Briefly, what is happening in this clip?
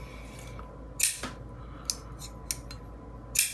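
A Pena Paramour folding knife, on freshly installed Skiff pivot bearings, flipped open and closed several times. The blade snaps sharply into place.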